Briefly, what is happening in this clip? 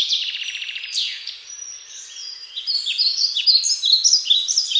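A chorus of birds chirping and singing: many overlapping, repeated high-pitched calls and fast trills, with no low sounds beneath them.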